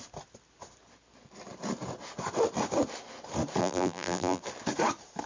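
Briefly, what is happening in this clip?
Cardboard shipping box being worked open by hand: scraping and rasping of cardboard.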